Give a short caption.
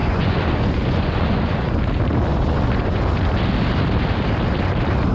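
Motorcycle riding at road speed, its engine humming under heavy wind buffeting on the microphone.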